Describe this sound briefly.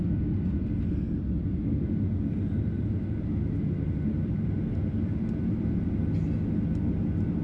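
A Boeing 737-800's CFM56 jet engines running, heard inside the passenger cabin as a steady low rumble with a faint high whine.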